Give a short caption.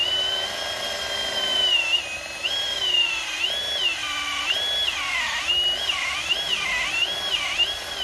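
Electric drill with a coring bit boring into a lead intercell connector bar on an industrial battery. The motor whine spins up, holds steady.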